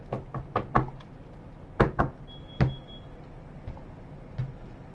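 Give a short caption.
A deck of tarot cards being shuffled.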